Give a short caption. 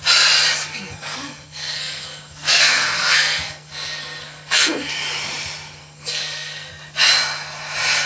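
A woman breathing heavily.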